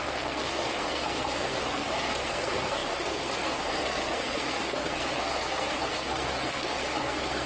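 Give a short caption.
A small brook running steadily over a little waterfall, making a constant rush and babble of water.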